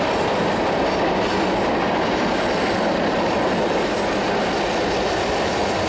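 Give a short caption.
Freight train of tank cars rolling past, a steady heavy rumble of wheels on rail with clickety-clack over the joints.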